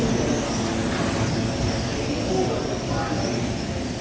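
1/12-scale electric RC pan cars with 13.5-turn brushless motors racing on a carpet track, their motors giving a steady high whine that wavers as they accelerate and brake, over a background of voices.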